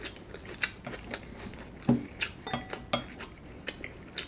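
Chopsticks clicking and clinking against ceramic plates while food is picked up, a scattering of short light clicks.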